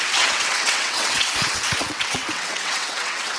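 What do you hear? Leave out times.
Audience applauding in a hall.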